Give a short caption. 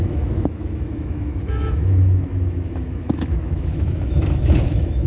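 Bus engine running with road rumble, heard from inside the moving bus. The engine's pitch slides down and back up several times as it changes speed, with a few short knocks and rattles.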